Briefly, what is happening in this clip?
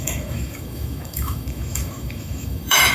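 Close-miked chewing of soft food (salmon and mashed potato), with small wet mouth sounds.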